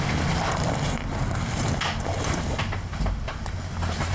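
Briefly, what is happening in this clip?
1999 Isuzu Cubic KC-LV380N diesel bus engine running with a steady low hum.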